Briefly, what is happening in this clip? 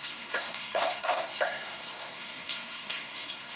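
A metal spoon scraping and clinking against a steel bowl in irregular clusters as the leftover garlic mixture is spooned onto skewers on a hot grill pan. Under it, a faint steady sizzle.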